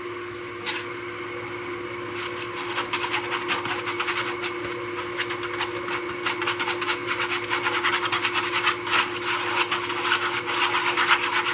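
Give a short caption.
A metal fork whisking eggs in a foam plate.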